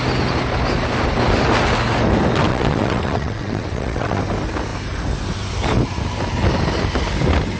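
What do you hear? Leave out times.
Motorcycle engine running on the move in traffic, its pitch shifting as the throttle opens and closes, with wind rushing over the microphone.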